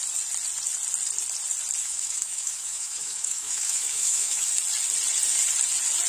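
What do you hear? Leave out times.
Sliced onions sizzling in mustard oil in a metal kadai, being stirred with a spatula.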